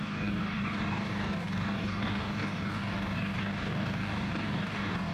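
Two inverter generators, a Harbor Freight Predator 3500 and a Champion 3400, running together at eco-mode idle, heard up close as a steady engine hum.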